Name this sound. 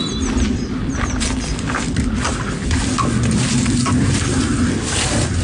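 birds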